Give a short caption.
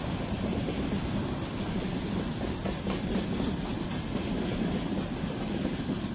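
Loaded freight train of covered hopper wagons rolling past, the wheels clattering over the rail joints in a steady loud rumble.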